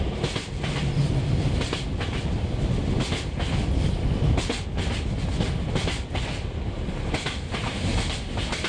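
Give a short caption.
Class 614 diesel multiple unit running along the line, its wheels clicking over rail joints in a quick clickety-clack over a steady rolling rumble. It is heard close up from an open window at the side of the train.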